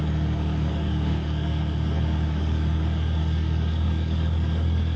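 Vehicle engine running steadily with a low hum, heard from inside the vehicle on a winding road.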